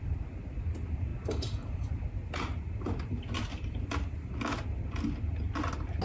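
A series of faint, sharp clicks, about two a second, over a low hum. Just before the end a louder steady hiss cuts in.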